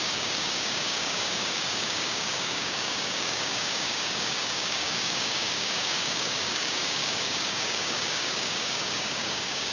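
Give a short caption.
Dry ice blasting gun firing a steady jet of compressed air and dry ice pellets through a long flat nozzle, a loud, even hiss as it blasts limescale off stainless steel.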